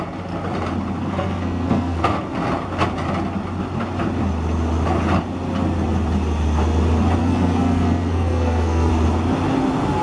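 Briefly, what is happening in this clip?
Volvo EC210B crawler excavator's diesel engine running under working load, its pitch and level swelling and easing as the hydraulics dig, swing and dump.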